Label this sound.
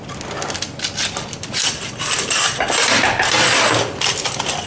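supply hoses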